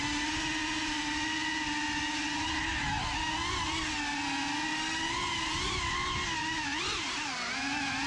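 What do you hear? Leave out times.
GEPRC Cinelog35 ducted cinewhoop drone's brushless motors and propellers whining steadily, the pitch bending up and down with throttle changes.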